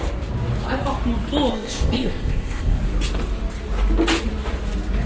monheim, haus der jugend, jugendliche
mobiltelephon signale, zurufe, schritte
nachmittags
project: :resonanzen - neanderland - social ambiences/ listen to the people - in & outdoor nearfield recordings
18 April 2007